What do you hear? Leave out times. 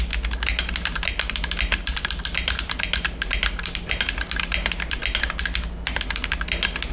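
Mechanical keyboard typed on fast and without pause.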